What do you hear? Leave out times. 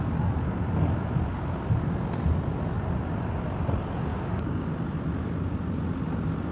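Steady low rumble of road and tyre noise heard from inside a car at highway speed.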